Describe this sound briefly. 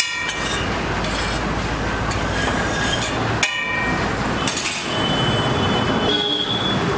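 Busy street traffic running steadily, with vehicle horns tooting briefly several times and voices in the background.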